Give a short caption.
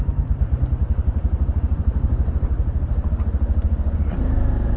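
Motorcycle engine running at low speed with steady, even firing pulses.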